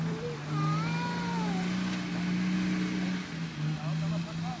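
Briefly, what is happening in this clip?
A 4x4 off-road vehicle's engine revving hard under load as it drives up a muddy track.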